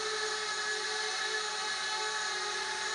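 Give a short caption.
Eachine Falcon 180 racing quadcopter's brushless motors and propellers running in a hover, a steady whine that holds an even pitch.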